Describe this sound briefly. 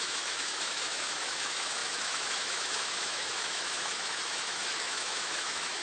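Small waterfall splashing down over rocks, a steady rushing hiss.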